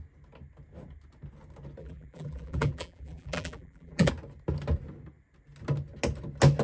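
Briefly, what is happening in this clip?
Plastic rear cover of a Dell OptiPlex 7440 all-in-one computer being pressed back on by hand: a long, irregular run of clicks and snaps as its clips seat around the edges, some louder than others.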